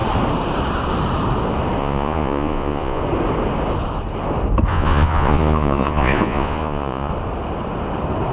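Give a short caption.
Heavy wind buffeting on an action camera's microphone held on a selfie stick during a tandem paraglider flight, a loud, unbroken rush that swells and eases as the wing banks through steep turns.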